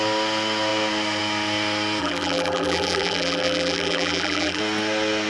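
A small engine running steadily at one even pitch, a continuous droning hum.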